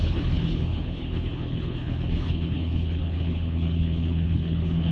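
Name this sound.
car wash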